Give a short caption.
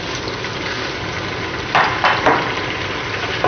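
Duck and vegetables in teriyaki sauce sizzling in a wok with a cup of hot water just added, stirred with a wooden spoon that knocks and scrapes against the pan.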